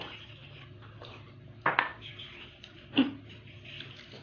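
Eating by hand from a foil-lined tray: aluminium foil crinkling as fingers pick at the chicken and rice, with two sharp knocks, like a hand or dish striking the tray, a little over a second apart around the middle.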